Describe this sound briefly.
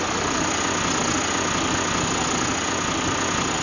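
Minibus engine running steadily with a low hum.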